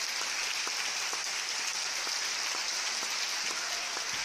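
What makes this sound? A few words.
applause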